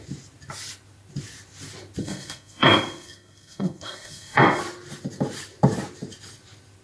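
Long, thin wooden rolling pin rolling out a sheet of homemade pie dough on a floured wooden board: soft rubbing, broken by a few sharp wooden knocks, the loudest two about two and a half and four seconds in.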